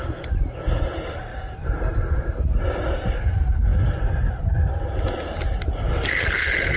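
Spinning reel and rod being handled and cranked, with low rumble from handling and wading. Near the end comes a loud buzz lasting about a second, the reel's drag paying out line as the rod is swept up and a steelhead is hooked.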